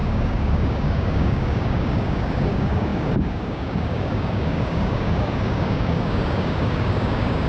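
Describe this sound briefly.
Muddy floodwater churning through river rapids: a steady, loud rush of water.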